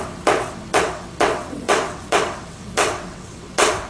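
Chalk writing on a chalkboard: a run of about eight short tapping strokes, roughly two a second, as letters are written.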